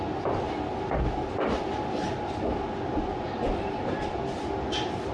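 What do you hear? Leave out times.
Metal lever corkscrew pulling the cork from a wine bottle.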